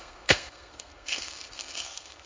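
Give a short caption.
Four sharp knocks or bangs.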